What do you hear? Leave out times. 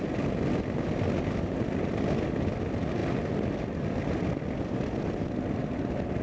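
Steady engine and road noise of a moving vehicle heard from on board, a dense low rumble that holds evenly with no breaks or changes.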